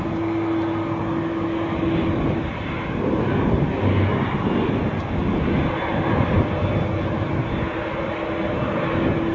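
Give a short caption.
Twin-engine jet airliner taxiing slowly, its turbofan engines running with a steady rushing hum and a held low whine. The sound starts abruptly.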